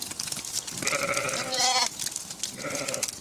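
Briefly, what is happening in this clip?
Zwartbles sheep bleating: about seven separate calls spaced through, over a steady background rustle.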